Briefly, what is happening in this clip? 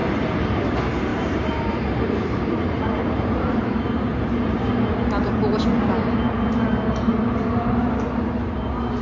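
Steady rumble of a subway train in an underground station.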